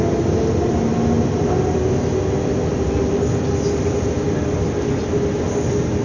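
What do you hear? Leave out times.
Z2N double-deck electric multiple unit running past along the platform.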